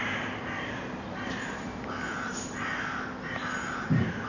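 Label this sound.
crow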